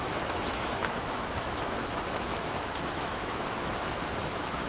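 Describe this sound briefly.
Steady rain-like patter and hiss, even in level throughout, with scattered faint light ticks.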